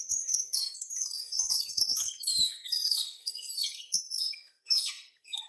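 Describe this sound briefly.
Rapid high squeaks of a steel bolt being twisted through tight drilled holes in wooden vise jaws, metal rubbing on wood, with scattered knocks of the bolt and wood.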